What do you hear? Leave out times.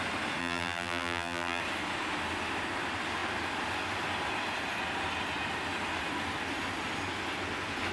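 Diesel freight locomotive hauling a loaded timber train through a station.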